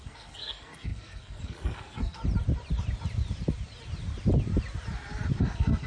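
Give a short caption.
Chickens clucking and calling in short falling notes, over the rustling and low bumps of a chicken being held and handled.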